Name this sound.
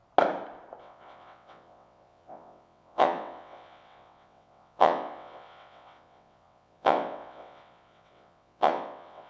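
fireworks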